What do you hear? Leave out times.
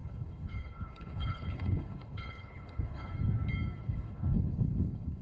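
A horn or whistle giving a string of short blasts at one steady pitch, with gaps between them, over a low rumble.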